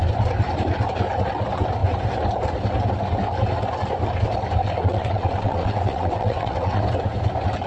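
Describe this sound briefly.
Fishing boat's engine running steadily, with scattered faint knocks over it.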